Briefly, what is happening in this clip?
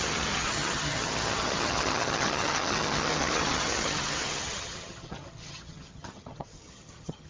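Rushing water and splashing as a caver wades through a shallow cave stream.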